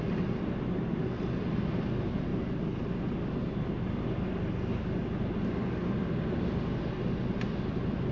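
Steady low hum of a car engine idling, heard from inside the parked car's cabin.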